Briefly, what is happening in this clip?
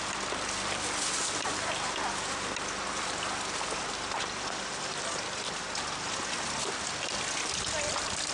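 Falling water.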